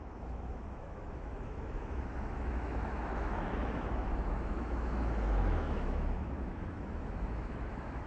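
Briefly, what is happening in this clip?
Road traffic.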